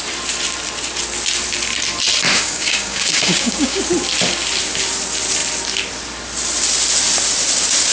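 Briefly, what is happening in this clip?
Crinkly rustling of the tinsel streamers on a Go Cat Peacock Sparkler feather wand as kittens bat and tussle with it, with a few light taps.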